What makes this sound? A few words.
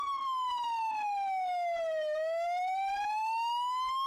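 siren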